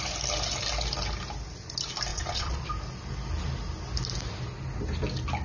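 Water poured from a plastic jug into an aluminium pressure cooker of broth, splashing into the liquid, the pour growing quieter after about a second and a half.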